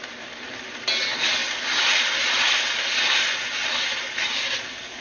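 Sweet-and-sour sauce with vegetables simmering in a wok, just thinned with water. From about half a second in, a metal spoon stirs it around the wok in a steady, louder hiss that eases off near the end.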